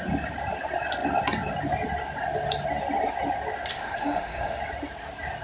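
Metal spoon scraping and clicking against an aluminium foil tray of rice, a few sharp ticks among soft rustling, over a steady background hum.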